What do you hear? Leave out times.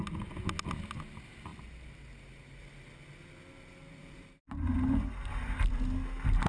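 Outboard motor running on a flat-bottom tunnel-hull boat, a steady engine tone with spray and rushing water against the hull and wind on the microphone.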